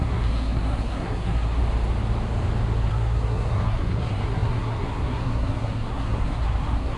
amsterdam. herengracht, water birds and a boat
a water bird family passing by on the herengracht channel followed by a classical amsterdam channel motor boat
international city scapes - social ambiences and topographic field recordings